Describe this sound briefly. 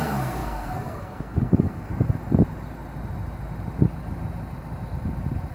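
A car engine idling.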